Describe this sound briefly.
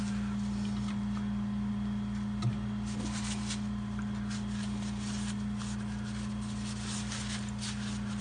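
A steady low hum.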